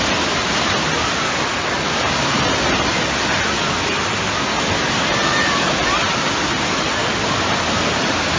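Wave-pool waves rolling in and breaking, a steady wash of churning water, with distant voices of the swimmers faintly mixed in.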